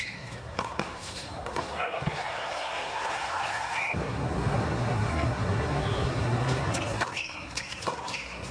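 Tennis balls struck with racquets at the end of a rally on a hard court, then a crowd applauding and cheering the point, loudest from about four to seven seconds in. Near the end, a few sharp ball bounces before the next serve.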